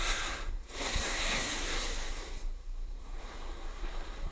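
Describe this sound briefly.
A man breathing slowly in and out through the nose, faint, with about four long breaths.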